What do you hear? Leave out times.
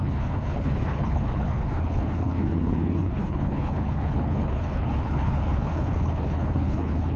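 Harley-Davidson V-twin motorcycle engine and exhaust running on the road, the pitch rising as it accelerates through the gears several times and dropping back between shifts, with steady wind noise.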